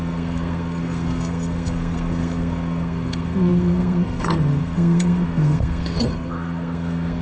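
Small metal parts and hand tools clinking as they are handled, with a sharp clink about six seconds in, over a steady low hum.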